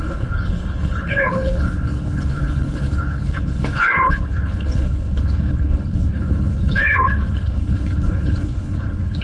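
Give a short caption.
Free-roaming white-and-tabby cat meowing.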